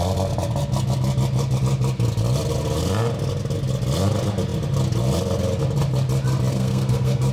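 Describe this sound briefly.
Nissan Skyline R34 GT-R's 1500 hp RB36 straight-six idling.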